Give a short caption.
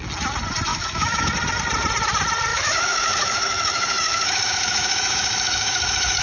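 Cordless drill running a step drill bit up into a truck mirror base.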